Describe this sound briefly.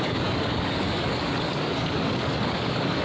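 Heavy rain pouring down onto paving stones and wet ground, a steady, even hiss with no breaks.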